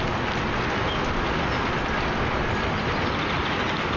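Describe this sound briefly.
Steady rain falling, a dense even hiss.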